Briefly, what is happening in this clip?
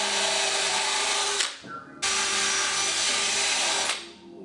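Cordless drill spinning a wire wheel against the car body's sheet metal to strip out old seam sealer: a steady motor whine with harsh scrubbing.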